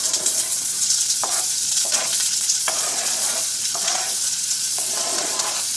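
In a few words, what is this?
frying onion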